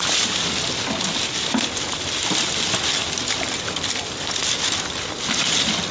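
Dry twigs and branches rustling and crackling with many small snaps and clicks as they are handled and stacked upright into a pile.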